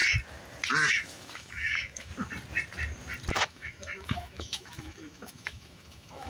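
Footsteps and scattered light ticks on a dirt path, with one sharp click about three seconds in. A short call from farm fowl is heard about half a second in.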